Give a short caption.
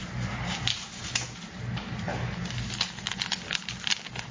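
Small paper sachets of Alsa baking powder crinkling and rustling as they are handled, opened and shaken out into a bowl of flour.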